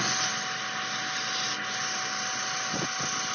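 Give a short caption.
Wood lathe spinning a wooden vase while the turning wood is sanded, with an angle grinder fitted with a sanding disc rubbing against it and later a hand-held abrasive, giving a continuous rasping hiss over a steady machine tone.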